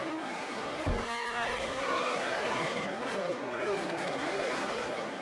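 Race cars running at speed, several engine notes sweeping up and down in pitch as they pass, with a low thump about a second in. The sound fades out near the end.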